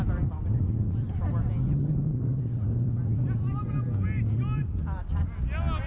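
Several short, high-pitched shouts and calls from voices across a youth lacrosse field, over a steady low rumble.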